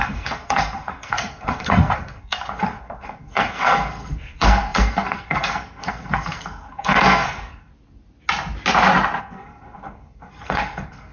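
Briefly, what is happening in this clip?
A hard plastic dog puzzle toy being pawed and shoved across a hardwood floor by a husky puppy.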